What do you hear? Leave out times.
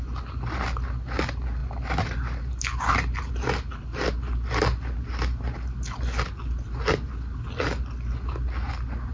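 A person biting and chewing dumpling-shaped ice close to the microphone.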